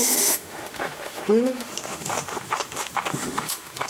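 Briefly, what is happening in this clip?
Close-miked eating sounds: spicy kimchi fettuccine being slurped up in several loud sucks and chewed wetly, with many small smacks and clicks of the mouth.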